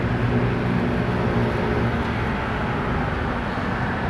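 Steady low engine hum, as of a vehicle idling, holding a few fixed low tones over a faint even rumble.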